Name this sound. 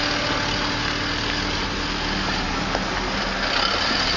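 car engine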